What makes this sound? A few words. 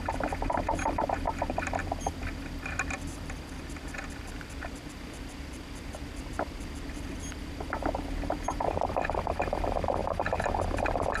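trawl net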